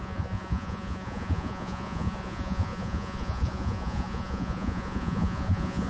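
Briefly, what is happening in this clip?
A freight train of coal hopper cars rolling past with a steady low rumble.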